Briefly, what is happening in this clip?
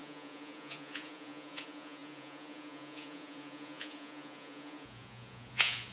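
Scissors cutting through a lock of hair. A few faint clicks come first.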